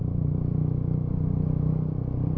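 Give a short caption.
Suzuki GSX-S125's small single-cylinder four-stroke engine running as the motorcycle rides at town speed.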